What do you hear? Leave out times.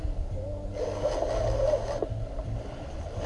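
Fishing reel being cranked under the load of a large shark, a wavering whine that rises and falls with each turn, over a low steady rumble.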